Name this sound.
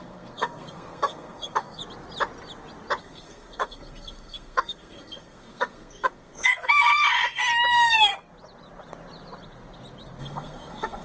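chicken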